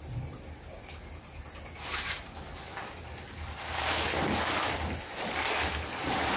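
A cricket chirping in a steady, rapid high trill. From about two seconds in, it is joined by several louder rustling scuffs.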